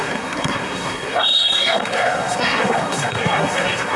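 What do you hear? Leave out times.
Footballers shouting and calling to each other during play, with a few sharp knocks of the ball being kicked.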